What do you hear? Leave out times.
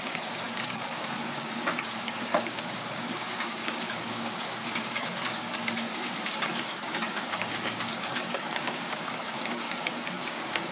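Steady rain falling, with frequent sharp taps of individual drops landing close by.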